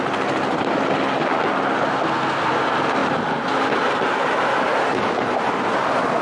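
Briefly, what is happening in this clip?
Aerial fireworks bursting with sharp bangs over a dense, continuous crackle, while several car horns honk and hold long steady notes through it.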